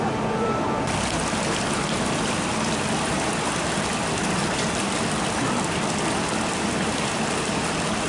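Fountain water cascading down a tiered sculpture and splashing into a shallow pool: a steady splashing hiss that starts abruptly about a second in and cuts off near the end.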